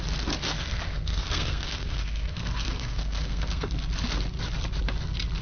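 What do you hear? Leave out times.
Plastic wrapping crinkling and rustling in irregular handfuls as it is handled and pulled off a boxed exit sign.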